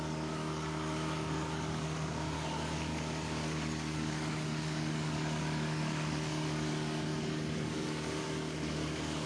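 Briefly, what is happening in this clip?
Motorboat engine running at a steady pitch while the boat cruises, with a hiss of water and air over it.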